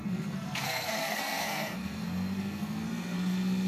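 Off-road side-by-side buggy's engine running at steady revs in a mud pit. A burst of rushing noise lasts about a second, starting just under a second in.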